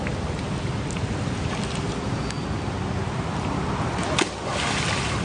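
Monkeys swimming in a pond, with steady low wind rumble on the microphone. Near the end a sharp knock is followed by about a second of splashing water.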